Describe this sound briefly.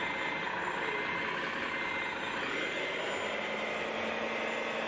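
Radio-controlled model truck sound modules playing a diesel engine that runs and revs, with a reversing beeper sounding steadily throughout.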